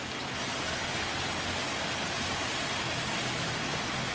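River flowing: a steady, even rush of water.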